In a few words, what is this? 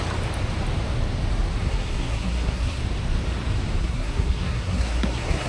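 paddle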